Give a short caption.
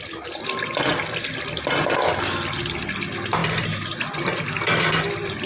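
A metal spoon stirring watery minced-meat gravy in a cooking pot: liquid sloshing, with a few clinks and scrapes of the spoon against the pot.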